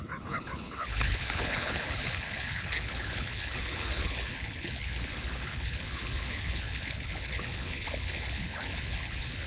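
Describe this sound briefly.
A released crappie splashes back into the water while geese honk.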